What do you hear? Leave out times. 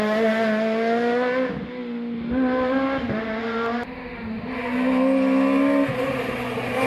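Rally car engines revving hard and accelerating, the pitch climbing and dropping again and again with gear changes. The sound changes abruptly a couple of times as the footage cuts from one car to another.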